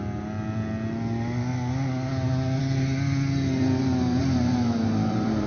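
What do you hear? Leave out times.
Motorcycle engine climbing a steep dirt trail, its pitch rising and falling with the throttle and growing louder as it comes closer.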